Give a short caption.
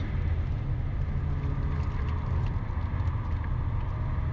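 Inside the cabin of a BMW 530d at speed on a race track: the straight-six turbodiesel engine drones loudly under load, mixed with road and tyre noise. Its pitch climbs a few times as the car accelerates.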